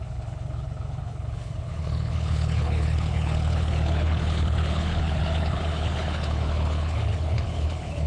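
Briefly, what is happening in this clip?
John Deere tractor's diesel engine running steadily as it pulls a tined seed drill through tilled soil.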